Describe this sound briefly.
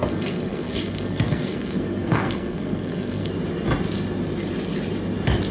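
Hands squeezing and rolling spiced minced meat into balls on a plate: soft squishing with scattered light taps, over a steady low hum.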